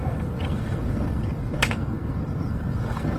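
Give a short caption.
A few sharp clicks and knocks from a plastic tackle box and fishing tackle being handled, over a steady background rush.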